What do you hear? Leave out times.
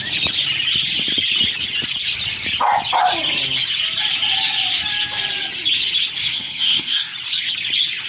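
A flock of budgerigars chattering and warbling nonstop, with now and then a louder call standing out, and wings fluttering as birds bathe in wet grass. A few dull low thuds come through.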